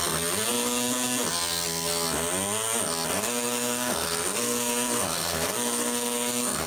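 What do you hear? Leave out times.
Pneumatic carving hammer driving a chisel into a stone block.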